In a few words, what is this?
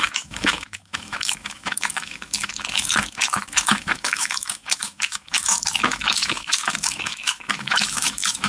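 butane torch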